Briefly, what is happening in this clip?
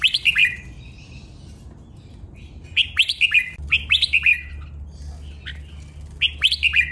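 Red-whiskered bulbul singing.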